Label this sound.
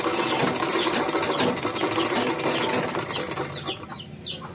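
sewing machine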